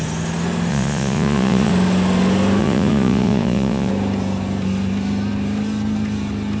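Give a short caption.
A Toyota four-wheel drive's diesel engine working hard under heavy throttle, towing a caravan up a soft sand dune.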